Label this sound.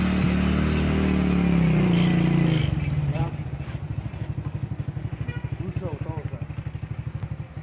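truck engine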